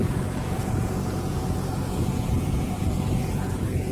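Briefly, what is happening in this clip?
Swaraj 843 XM tractor's three-cylinder diesel engine running steadily while pulling a rotavator through a flooded paddy field.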